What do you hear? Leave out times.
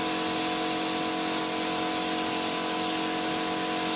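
Paint spray gun hissing with compressed air as it atomises paint onto a car body.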